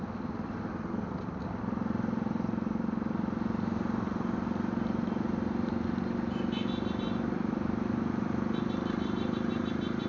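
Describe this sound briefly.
Motorcycle engine running steadily while riding in traffic.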